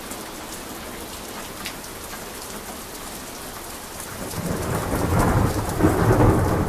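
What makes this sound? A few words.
thunderstorm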